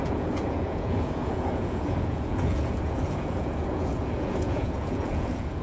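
Steady low rumble of a moving passenger train heard from inside the carriage, wheels running on the rails, with faint light clicks and rattles over it.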